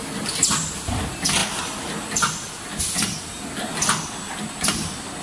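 Automatic bowl-can filling and seaming machine running, a short sharp stroke repeating a little more often than once a second over a steady low hum as the star wheel indexes the cans through the filling and sealing stations.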